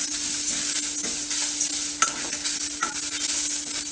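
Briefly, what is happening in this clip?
Wooden spatula stirring and scraping spices, dal and grated coconut being dry-roasted in a stainless steel kadai: a steady dry rustling hiss with occasional sharp taps of the spatula against the pan, over a steady low hum.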